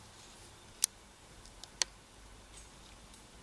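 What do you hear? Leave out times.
A handful of short, sharp clicks and ticks at uneven intervals over a faint low room hum.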